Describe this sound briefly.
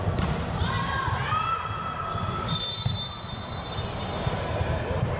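Volleyball being played in a sports hall: players' voices and calls over a steady din, with the ball struck and bouncing several times.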